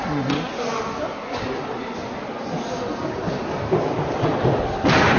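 Background chatter of voices echoing in a large sports hall, with one loud thud about four and a half seconds in.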